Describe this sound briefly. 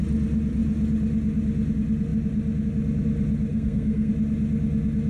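The 429 big-block V8 of a 1971 Ford pickup truck idling steadily with an even low pulse.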